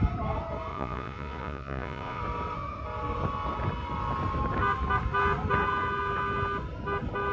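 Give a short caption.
Fire truck sirens wailing, several overlapping and rising and falling in pitch, over the rumble of engines.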